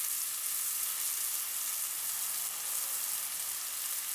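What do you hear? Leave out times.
Sliced onions sizzling in oil in a stainless steel sauté pan.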